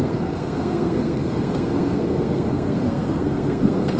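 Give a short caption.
Steady low rumble of outdoor background noise with a faint hum, with faint light clicks scattered through it.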